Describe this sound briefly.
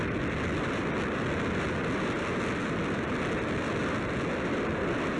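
Steady, loud wind rush buffeting the microphone of a camera moving along a road, an even roar with no engine note or distinct events in it.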